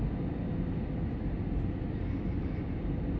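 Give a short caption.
Airliner cabin noise on the approach to landing: a steady, low rumbling drone of engines and airflow with a faint steady hum.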